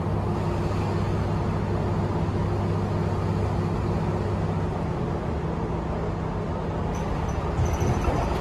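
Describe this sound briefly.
Cabin noise inside a 2020 New Flyer Xcelsior XDE60 articulated diesel-electric hybrid bus under way at highway speed: a steady drivetrain hum over road noise.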